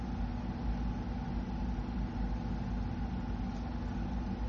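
Steady low background hum with a constant low drone and faint hiss, in a pause between sentences.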